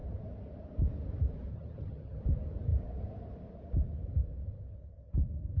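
Slow heartbeat-like thumping, about four double beats of low thumps, roughly one every second and a half, over a low steady hum that starts suddenly and fades out near the end.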